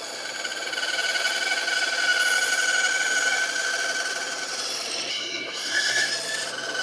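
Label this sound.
bandsaw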